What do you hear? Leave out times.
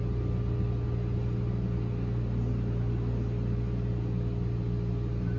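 Cabin sound of a Toronto Rocket subway car pulling into a station and slowing: a steady low rumble with a humming motor tone.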